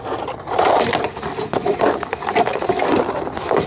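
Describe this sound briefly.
Dry leaves and twigs crackling, rustling and snapping in irregular bursts as someone moves through dry brush.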